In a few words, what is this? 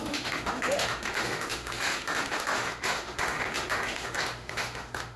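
taps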